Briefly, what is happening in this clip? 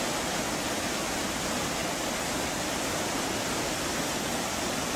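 Large waterfall pouring down onto rocks: a loud, steady rush of water.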